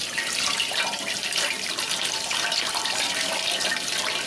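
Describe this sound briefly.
A thin stream of running water pouring over ripe tomatoes as they are rinsed by hand and splashing into a basin of water.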